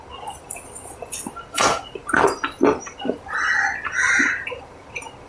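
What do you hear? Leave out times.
Close-up eating sounds: a person biting and chewing a snack bar, with many short sharp mouth clicks and wet lip smacks, and a few brief squelchy chewing sounds in between.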